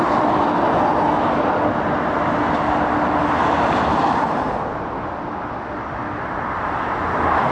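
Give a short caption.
Road traffic on a dual carriageway, lorries and cars passing one after another, the noise swelling and fading with each.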